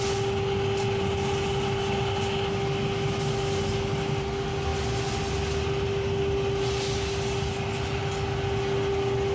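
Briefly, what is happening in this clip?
Air blower of a scrap-aluminium melting furnace running steadily, with a constant hum over dense low noise. Occasional sharp clanks come as scrap aluminium is thrown in.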